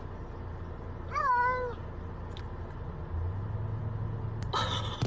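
A cat meowing from inside a plastic pet carrier: one drawn-out meow about one and a half seconds in, and a shorter, higher meow near the end, over a steady low hum inside the car.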